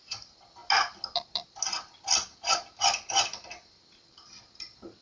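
A string of short metallic clicks, about three a second through the middle and fewer and fainter near the end, from the tuning-machine hardware on an acoustic guitar headstock being worked loose with a small hand tool.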